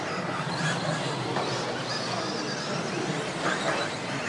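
Electric RC stadium trucks racing on a dirt track: a steady mix of small electric motors whining and tyres running on dirt, with voices in the background.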